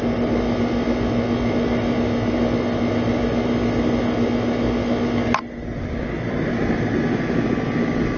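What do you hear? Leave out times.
2001 York 3.5-ton central air conditioner's outdoor condensing unit running: the compressor's steady hum with the top-mounted condenser fan's rush of air.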